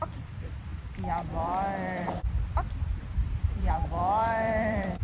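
Two drawn-out animal calls, each about a second long, rising and then falling in pitch, a few seconds apart.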